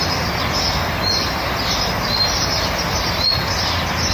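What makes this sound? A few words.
bird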